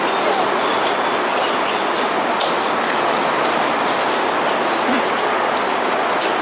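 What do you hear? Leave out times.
Steady outdoor background noise of a city.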